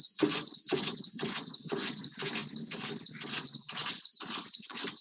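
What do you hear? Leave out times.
Stepper-motor antenna positioner turning under its SMC10 controller in automatic mode.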